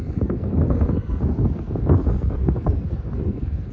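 Wind buffeting a handheld camera's microphone outdoors: an uneven low rumble that rises and falls in gusts.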